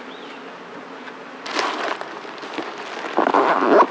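A faint steady low hum with two short high chirps. Then rustling and handling noises of gear being moved, growing louder in the second half, with a sharp knock near the end.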